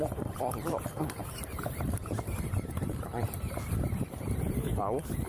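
Voices talking over a steady rumble of wind on the microphone, aboard a small boat at sea.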